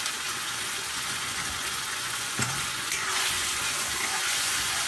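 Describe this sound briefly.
Chicken karahi curry sauce sizzling in a karahi on a gas hob, stirred with a metal ladle that clicks against the pan now and then.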